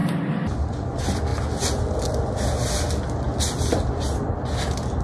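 Rustling and scraping of gloved hands working soil and burlap in a wooden planter box, in short bursts every half second or so.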